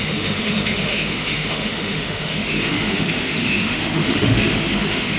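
Steady rush of running water with a low hum beneath it.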